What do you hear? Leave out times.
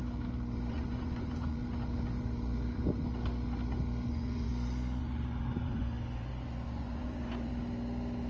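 John Deere 35G compact excavator's diesel engine running steadily as the machine digs and dumps soil, with scattered short knocks over it.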